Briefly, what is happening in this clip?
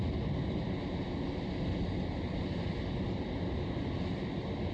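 Steady hum of road traffic.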